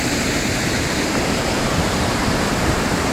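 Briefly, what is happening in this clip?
Waterfall pouring into a rocky pool: a steady, even rush of falling water.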